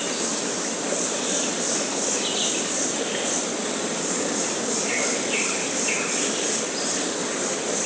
Parque da Cantareira - Núcleo do Engordador - Trilha do Macucu - i
register of activity
19 December 2016, 13:05